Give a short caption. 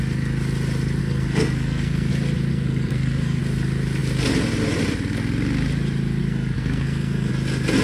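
Rabbit RM983X ride-on mower's engine running steadily under load as it cuts through shrubs and undergrowth, with repeated cracking and snapping of stems and branches.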